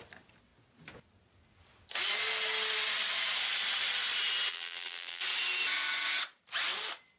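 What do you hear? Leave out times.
Black & Decker Matrix 20-volt cordless drill driving a 1¾-inch hole saw through wood. A few light handling clicks come first.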